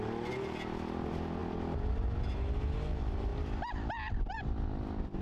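Pit bike engine revving and rising in pitch, dropping about one and a half seconds in as it shifts up, then climbing again. Short shouts are heard around three and a half seconds in.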